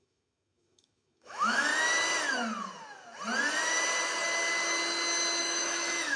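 12-volt DC electric air pump inflating an air mattress, run straight off a battery. Its motor whines up to speed about one and a half seconds in, cuts out and winds down with a falling whine, then starts again and runs steadily before winding down at the very end.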